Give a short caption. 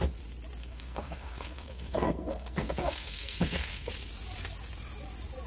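Hamburger patty sizzling in a little oil in a nonstick frying pan.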